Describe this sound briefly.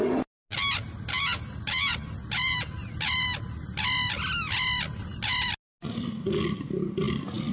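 A run of animal calls, changing from one animal to the next: first fast repeated high calls.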